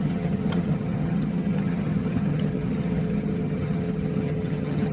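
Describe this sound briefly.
Trolleybus running: a steady electric hum over road noise.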